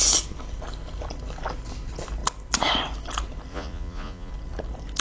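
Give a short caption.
Close-up eating sounds of cheesy spicy Buldak ramen: wet chewing with small mouth clicks.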